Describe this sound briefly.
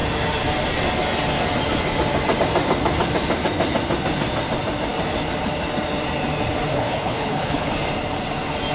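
Intermodal freight train's double-stack well cars and trailer flatcars rolling past: a steady, loud rumble of steel wheels on rail.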